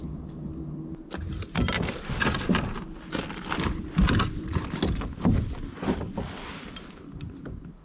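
Fishing tackle being handled, jingling and clattering in a run of irregular clinks and rattles; the sharpest clack comes a little under one and a half seconds in.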